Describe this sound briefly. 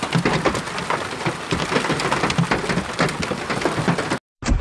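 Heavy hailstorm: a dense, continuous clatter of hailstones striking hard surfaces over the hiss of pouring rain.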